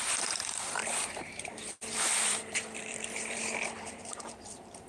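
Cormorant flapping its wings: a quick fluttering rustle in the first second, then a short whoosh of wingbeats about two seconds in.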